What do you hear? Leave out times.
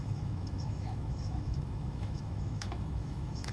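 A few scattered, sharp small clicks and ticks from hands working a small hand tool against a hoodie's fabric, over a faint, low, steady room hum.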